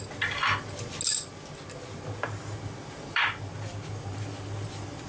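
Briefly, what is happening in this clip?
Scattered clinks and knocks of steel kitchenware, a lid on the kadai and a spoon against small bowls, about half a dozen strikes.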